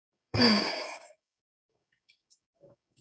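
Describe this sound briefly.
A woman sighing.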